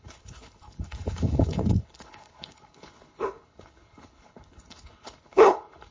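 A dog barking: a faint short bark about three and a half seconds in and a loud one near the end. A rough scuffing noise runs for about a second before them.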